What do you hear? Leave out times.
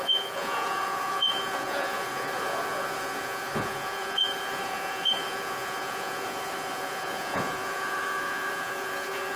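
2007 Haas SL20T CNC lathe running, a steady machine whine made of several held tones.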